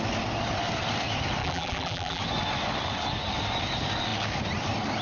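Traxxas Stampede 4x4 VXL RC monster truck's brushless electric motor whining as it drives over loose dirt. The high whine holds steady, fades out past the middle, and rises again near the end.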